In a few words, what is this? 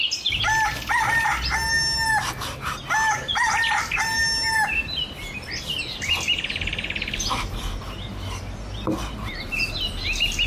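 rooster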